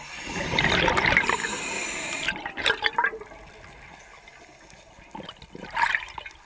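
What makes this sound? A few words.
scuba bubbles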